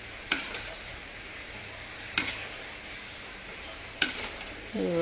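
Spatula stirring a thick, sticky wajik mixture of glutinous rice, palm sugar and coconut milk cooking in a pan, over a low steady hiss. The spatula knocks sharply against the pan three times, about half a second, two and a half seconds and four seconds in.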